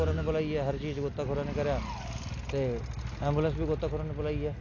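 A man speaking into a microphone in the open, over a steady low rumble.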